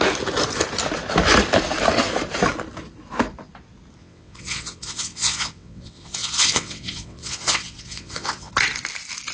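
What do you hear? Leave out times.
Kinder Surprise egg wrappers and packaging being torn and crinkled open by hand. The sound comes in bursts of rustling and tearing.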